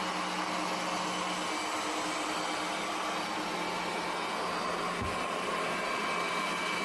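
DYNOVA JXV100 robot vacuum running, its suction fan and brushes giving a steady whir. One short knock comes a little past halfway.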